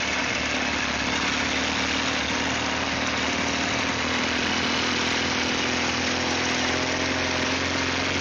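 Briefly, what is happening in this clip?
Ural sidecar motorcycle's flat-twin engine running steadily while riding along a gravel road.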